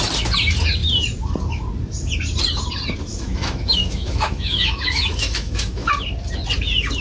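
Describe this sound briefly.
A flock of young chickens in a cage peeping and clucking without pause.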